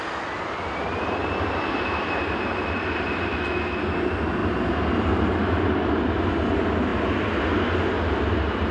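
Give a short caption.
Boeing 787's Rolls-Royce Trent 1000 turbofan engines spooling up to takeoff power.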